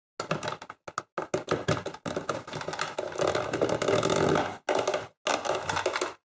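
Plastic clicks, scrapes and rattles as the reflector head of a BN-1-003 signal lantern is pressed and turned onto its plastic body. The handling comes in short clicks, with a denser run of scraping about halfway through.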